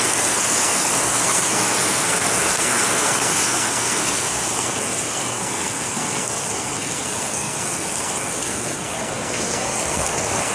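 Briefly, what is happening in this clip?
Heavy rain falling steadily, swelling and easing a little in strength.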